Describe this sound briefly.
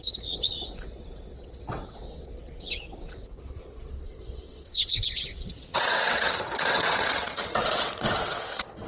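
Pan cooking.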